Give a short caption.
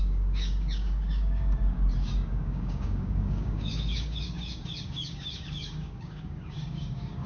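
Indian ringneck parakeet chicks squawking and chirping in short repeated calls.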